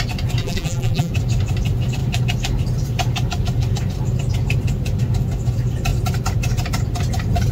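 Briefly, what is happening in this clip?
A paintbrush dabbing and tapping on watercolour paper: a rapid, irregular patter of small soft taps that goes on throughout, over a low steady hum.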